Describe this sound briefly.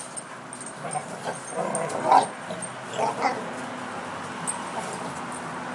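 Dogs vocalising as they play together.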